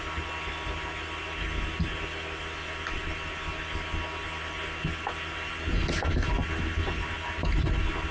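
Steady electrical hum from the recording setup, with a few low thumps and sharp clicks in the second half.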